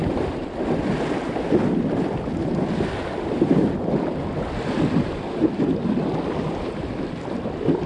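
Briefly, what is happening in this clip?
Wind buffeting the microphone in uneven gusts, over choppy lake waves lapping against the pier.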